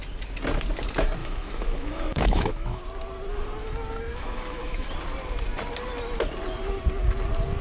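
Mountain bike rolling down a rooty dirt trail: rattles and clicks over the bumps, with one loud knock about two seconds in, then a steady buzzing tone through the rest.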